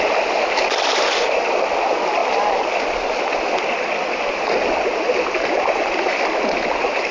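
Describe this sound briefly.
Mountain stream running steadily.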